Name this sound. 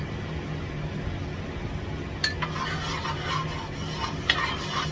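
spatula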